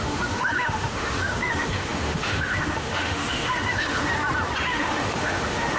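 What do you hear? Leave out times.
Birds calling repeatedly in short, bending notes over a steady low background rush.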